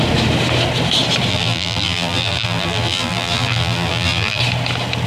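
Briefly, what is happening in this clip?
A folded sheet of printer paper rustling and crackling in handling, with scattered light crinkles. A steady low hum runs underneath.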